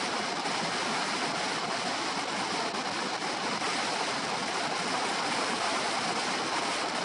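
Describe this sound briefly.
Steady wind rushing over the microphone of a shoulder-mounted camera on a moving scooter: an even, unbroken rush of noise.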